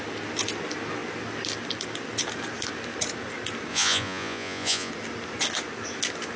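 Sparse, irregular small clicks and taps from food handling: a metal fork setting biscuits into a parchment-lined tin, then a piping bag being squeezed, over a faint steady room hum.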